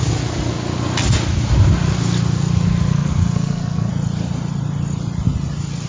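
An engine running steadily at a low, even pitch, with one short knock about a second in.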